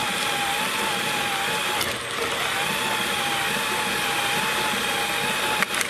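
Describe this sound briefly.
Electric motor turning a 3D-printed compost shredder's roller cutters with the hopper empty, running steadily.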